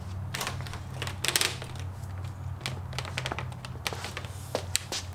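Scattered light clicks and knocks of PVC pipes and fittings being twisted and repositioned by hand, over a steady low hum.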